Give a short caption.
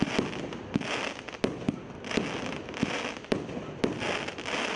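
"Svadebny" SU 002-84 multi-shot fireworks cake (84 shots, 30 mm and 63 mm calibre) firing a continuous barrage.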